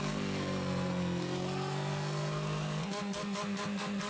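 Car engine revving hard: a held note that sags a little and climbs again, breaking into a fast, even pulsing about three seconds in.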